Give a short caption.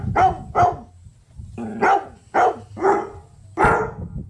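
A dog barking repeatedly in quick runs of three to six barks, with short pauses between the runs.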